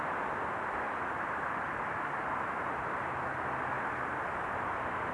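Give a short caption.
Freight train of loaded oil tank wagons rolling along the track as it draws away, a steady rolling noise, with a faint low steady hum from the Class 47 diesel locomotive hauling it.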